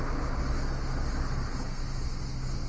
bologna, via vallescura, ingresso ingegneria
summer, car, step, cicadas, voice
Bologna, Italien, 18 July